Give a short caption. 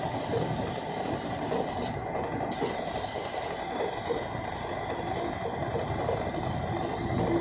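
Compressed-air gravity-feed spray gun hissing steadily as it sprays paint onto a car bumper.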